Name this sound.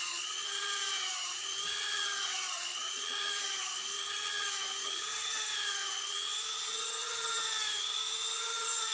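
rotary tool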